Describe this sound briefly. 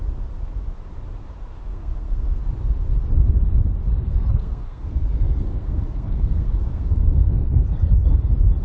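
Wind buffeting the microphone.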